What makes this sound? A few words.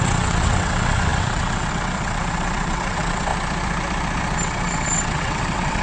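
backhoe loader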